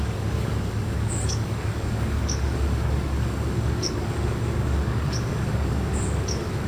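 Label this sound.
bird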